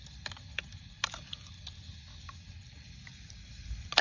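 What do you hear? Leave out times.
A metal spoon clinking and scraping against a tin can while scooping out canned spaghetti.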